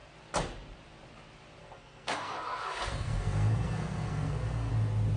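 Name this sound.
truck engine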